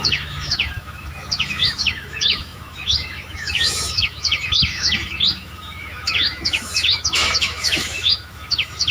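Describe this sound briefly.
Small birds chirping faintly.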